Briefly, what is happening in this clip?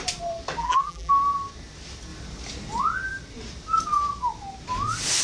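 A person whistling a slow tune, single notes sliding up and down with short gaps, with a few faint clicks.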